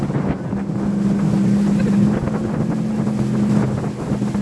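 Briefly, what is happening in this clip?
Tow speedboat's engine running steadily at speed, a continuous low drone, with wind buffeting the microphone and the wake's water rushing.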